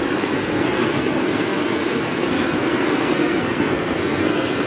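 Fast-flowing muddy floodwater rushing past in a steady, unbroken rush.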